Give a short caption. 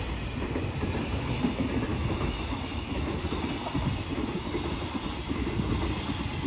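Freight train of container flat wagons passing at speed: steady wheel rumble with a rhythmic clickety-clack of wheels over rail joints.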